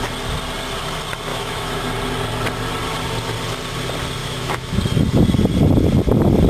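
2004 Honda Accord's 2.4-litre i-VTEC four-cylinder idling steadily. About four and a half seconds in, a louder, uneven low buffeting on the microphone rises over it.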